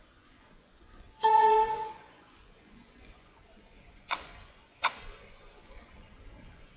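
A computer's system alert ding sounds once about a second in: a single pitched chime with overtones that fades within about half a second. About three seconds later come two sharp mouse clicks, under a second apart.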